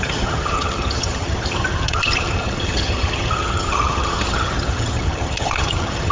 Sounds inside cave/Vajkard/International Workshop of Art and Design/Zoom h4n